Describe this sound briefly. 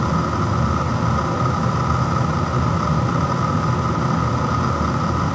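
Steady mechanical hum with a constant whine above it, unchanging throughout, from some running machine or appliance in the room.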